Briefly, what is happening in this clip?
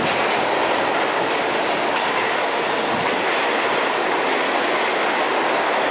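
New York City subway train running.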